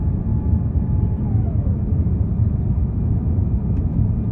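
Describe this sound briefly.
Airliner cabin noise during descent: a steady low rumble of engines and airflow.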